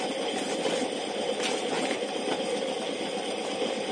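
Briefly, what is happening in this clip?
Old motor-driven disc corn sheller stripping kernels from a hand-held cob. The motor hums steadily under a dense rattle of kernels being knocked off and pattering across the floor.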